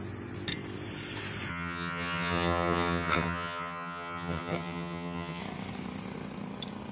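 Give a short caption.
Scattered crunches, clinks and rustles of snack-making by hand: crisp fried shells handled and broken, chopped onion dropped onto a steel plate, and puffed rice scooped from a plastic bag, over a steady low hum.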